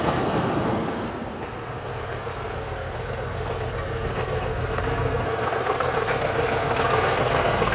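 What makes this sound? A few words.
diesel locomotive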